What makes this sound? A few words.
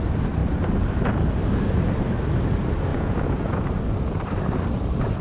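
wind noise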